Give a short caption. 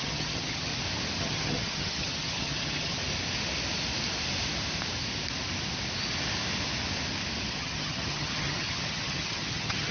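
The Lech in flood: fast, swollen brown water rushing past the bank and spilling over the river's weir, a steady rushing noise that swells briefly a couple of times.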